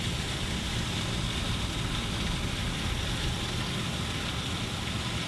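Steady outdoor background noise: a low, engine-like rumble under an even hiss.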